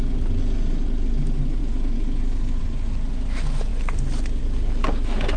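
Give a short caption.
A vehicle engine running with a steady low hum.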